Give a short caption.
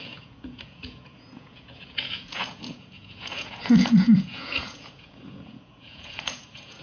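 A kitten playing with a feather wand toy in a wooden box: scattered light taps, clicks and scrapes of paws, toy and wand against the plywood.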